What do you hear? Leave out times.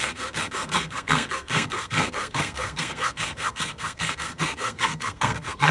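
A bare hacksaw blade, held in the hands, sawing through a plastic mounting bracket on a Ford Contour electric fan shroud. It makes quick back-and-forth strokes.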